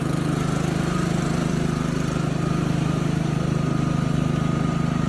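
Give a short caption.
Honda lawn mower's single-cylinder four-stroke engine running steadily, growing gradually fainter as the remote-controlled mower drives away.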